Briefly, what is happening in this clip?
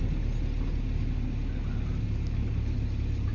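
Vehicle driving slowly along a dirt road: a steady low engine and road rumble.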